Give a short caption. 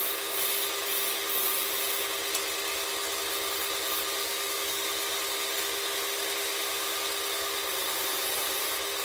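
Wood lathe running with a steady motor hum, while a tool is held against the spinning wooden box.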